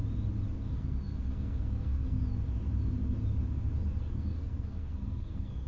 heinerscheid, hupperdange, wind energy plant
At a wind mill of the new wind energy plant in the corn fields north of Heinerscheid. The sound of the generator and the inner mechanic of the metal wind mill tower. Sometimes audible the soft sound of the moving wind mill wings.
Heinerscheid, Hupperdange, Windenergiepark
Bei einer Windmühle des neuen Windenergieparks in den Kornfeldern nördlich von Heinerscheid. Das Geräusch des Generators und die innere Mechanik des metallenen Windmühlenturms. Ab und zu ist der leise Ton der sich bewegenden Windmühlenflügel zu hören.
Heinerscheid, Hupperdange, ferme éolienne
Le moulin de la nouvelle ferme éolienne dans le champ de maïs au nord de Heinerscheid. Le bruit du générateur et de la mécanique interne du mât métallique de l’éolienne. Parfois audible, le faible son des pales de l’éolienne qui tournent.
Project - Klangraum Our - topographic field recordings, sound objects and social ambiencess
Heinerscheid, Luxembourg, 11 July 2011, 00:17